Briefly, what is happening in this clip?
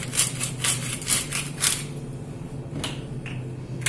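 Eggs being beaten in a bowl with a utensil.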